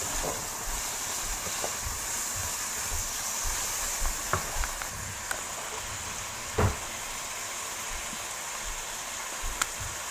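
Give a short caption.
Sliced cabbage, green pepper and tomato sizzling in oil in a pan, with a steady hiss and a few light knocks of a wooden spatula against the pan.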